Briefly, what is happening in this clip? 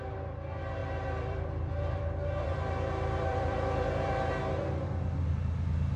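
CN freight locomotive's air horn sounding a series of long blasts, a chord of several tones, over the low rumble of the diesel engines as the train approaches, growing steadily louder.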